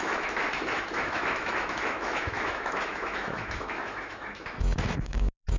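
An audience applauding, the clapping slowly dying away. Near the end a few loud, choppy blasts of sound start and cut off abruptly.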